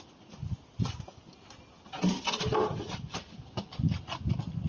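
Irregular light knocks and clatters from things being handled, busiest and loudest a little past the middle.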